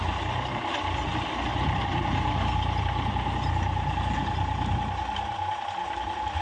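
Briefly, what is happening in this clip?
Eicher 485 tractor's diesel engine running steadily under load while it drives a rotavator through the soil.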